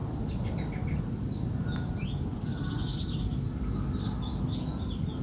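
Outdoor ambience of insects: a steady high-pitched drone with scattered faint chirps over a low, even rumble.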